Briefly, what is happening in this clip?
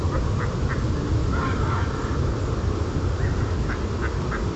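Ducks on a pond quacking, a scattering of short quacks, some in quick runs of two or three, over a steady low rumble.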